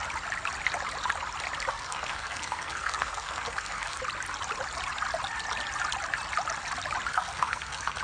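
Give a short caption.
River water flowing steadily, with many small splashes and trickles through it.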